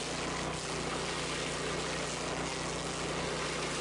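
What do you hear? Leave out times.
Power King stump grinder running steadily under load, grinding an ash stump.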